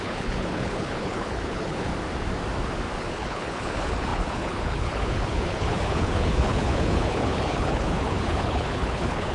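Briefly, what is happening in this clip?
Ocean surf washing onto the beach: a steady rushing that swells a little and eases again.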